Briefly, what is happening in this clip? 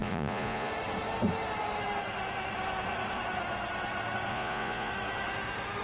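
Lobster Elite tennis ball launcher running with no balls loaded, powered by a newly fitted 12-volt battery: its motors hum steadily with several whining tones as the throwing wheels spin.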